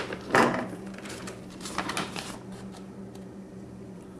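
A sheet of paper and a fixed-blade knife being picked up and handled over a wooden table: several short rustles in the first two and a half seconds, then quieter.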